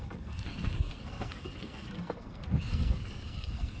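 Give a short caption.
Wind rumbling on the microphone and water noise aboard a ski-boat at sea, with a fishing reel being wound in short spells, a faint whirr that starts and stops several times, as a small fish is brought up on a jig.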